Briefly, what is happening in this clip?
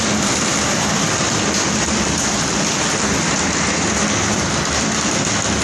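Torrential rain pouring down steadily: a dense, even hiss with the fine crackle of many drops striking nearby surfaces.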